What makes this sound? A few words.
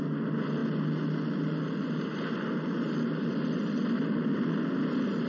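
boat engine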